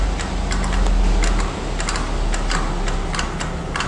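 Felt-tip marker tapping and scratching on a whiteboard while drawing, giving short irregular clicks several times a second over a steady low hum.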